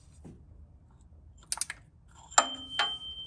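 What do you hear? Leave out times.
Oil filter being loosened with a cup-type filter wrench on a ratchet and extension.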